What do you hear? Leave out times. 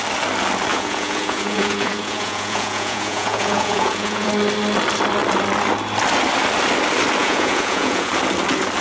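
Hoover upright vacuum running while sucking up a spread of small hard debris, with a steady motor whine under a dense, continuous rattle of beads, buttons and plastic and metal bits clattering up through the nozzle.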